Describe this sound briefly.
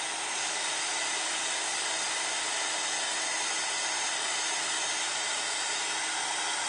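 Handheld craft heat tool blowing steadily, a constant rush of hot air with a faint steady motor hum underneath. It is drying a coat of neon Lunar Paste on a card.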